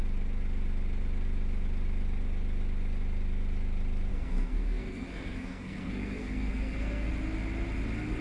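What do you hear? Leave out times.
Karosa B931E city bus heard from inside the passenger cabin: the engine runs steadily.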